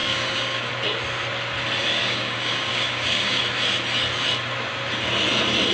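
Corded electric hair clippers running with a steady buzz, with a scratchy rasp that comes and goes as the blades cut through hair on the side of the head.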